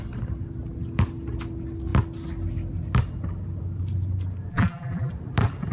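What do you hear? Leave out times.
Basketball being dribbled and bounced on a hard outdoor court.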